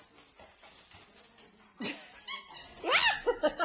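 A dog whining and yipping in short high pitched calls about three seconds in, after a single knock about two seconds in.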